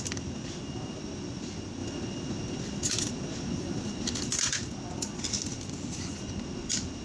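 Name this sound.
tape measure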